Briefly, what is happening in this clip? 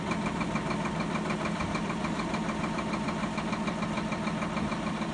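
Caterpillar motor grader's diesel engine on a cold start.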